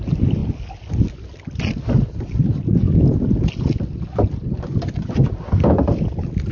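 Wind buffeting the microphone aboard a small wooden outrigger boat at sea, with a few sharp knocks as someone shifts about in the hull.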